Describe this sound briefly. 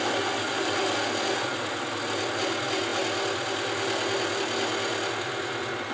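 Milling machine running steadily, its roughing end mill taking very light cuts in a block of aluminium while the part is turned on a hand-cranked rotary table.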